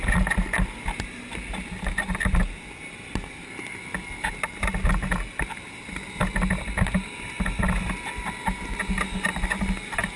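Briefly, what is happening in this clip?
Irregular muffled knocks, clicks and low thumps over a steady water background, picked up by a camera submerged in its waterproof housing. A faint steady hum comes and goes.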